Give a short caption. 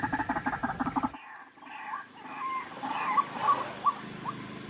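Recorded bird call played through a phone speaker as a hunting lure: a fast, steady run of repeated pulsing notes.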